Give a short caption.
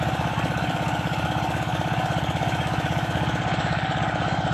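Single-cylinder diesel engine of a two-wheel power tiller running steadily under heavy load as the machine is bogged in deep paddy-field mud.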